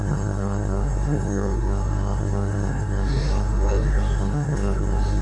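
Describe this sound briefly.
Loud, steady electrical mains hum, a low buzz with a stack of overtones, running unchanged under the room sound.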